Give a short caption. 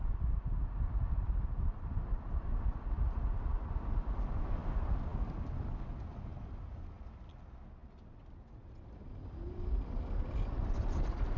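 Loud wind buffeting on a microphone mounted beside a car's front wheel, mixed with tyre noise on pavement, as the 2009 Nissan Altima Hybrid drives along.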